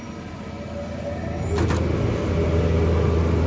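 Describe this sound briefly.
Double-sided adhesive tape pasting machine.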